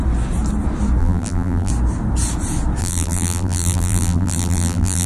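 Copic N6 neutral gray marker stroking across Bristol paper: faint repeated rubbing strokes, about two a second, over a low steady hum.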